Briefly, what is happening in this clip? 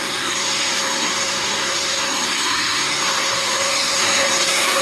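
Upright vacuum cleaner running steadily as it is pushed over carpet: a constant motor whine over a rushing hiss, swelling and easing slightly as it moves back and forth.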